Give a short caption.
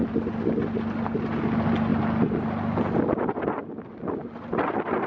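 Wind buffeting the microphone in gusts.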